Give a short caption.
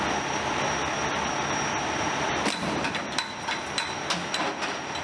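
Steady din of idling emergency-vehicle engines and traffic, with a faint high steady whine.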